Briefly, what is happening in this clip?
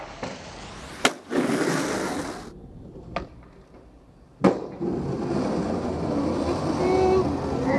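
Skateboard on concrete: three sharp board clacks and impacts, the last and loudest a landing near the two-thirds mark, with the rumble of urethane wheels rolling between them.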